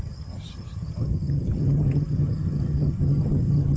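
Insects calling steadily in a high, pulsing trill, over a loud low rumble that swells in about a second in.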